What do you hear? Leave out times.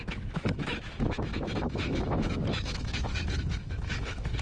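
A footballer running hard with the camera on his body: close, heavy breathing over rapid footfalls on artificial turf, with wind rumble on the microphone.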